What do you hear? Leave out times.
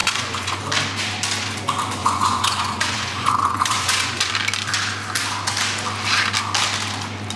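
Checkers clacking and sliding on a wooden backgammon board in quick, irregular clusters of clicks as moves are played, with dice rolled onto the board, during fast play of long backgammon (nardy).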